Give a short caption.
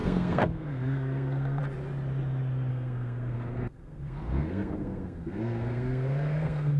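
Turbocharged Fiat Palio Fire 1.0 four-cylinder engine driven hard, heard from inside the car. Its revs climb and fall with the gear changes.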